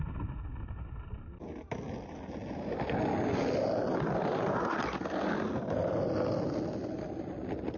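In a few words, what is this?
skateboard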